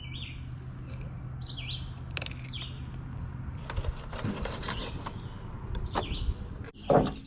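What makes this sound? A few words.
bird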